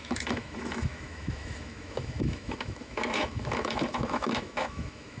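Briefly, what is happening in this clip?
Hands handling a small plastic mini sewing machine while it is being unthreaded.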